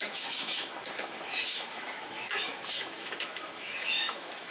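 Sharp metal clicks and short scrapes as a retaining ring is worked into its groove at the top of a motor-scooter front fork tube with a pointed tool. The loudest click comes near the start.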